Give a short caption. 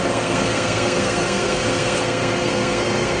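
Bat lathe running, cutting a spinning wooden billet down to a baseball bat's shape to the millimetre: a steady machine hiss with a faint hum under it.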